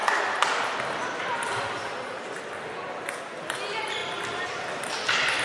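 Table tennis balls clicking off bats and tables, irregular and overlapping as if from several tables at once, over voices chattering in a large hall.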